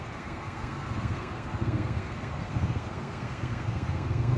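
Heavy cargo truck's diesel engine running as the truck rolls slowly past, a steady low hum that grows a little louder near the end.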